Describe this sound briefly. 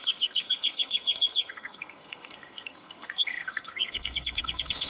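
Common nightingale singing.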